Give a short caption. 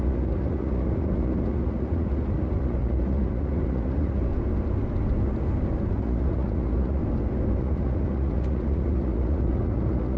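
Steady engine and road noise inside the cab of a Daihatsu Gran Max cruising on the motorway, an even low rumble with no sudden sounds.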